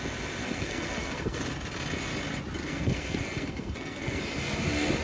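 Toyota 4Runner's engine running steadily as the truck crawls slowly over a rock ledge.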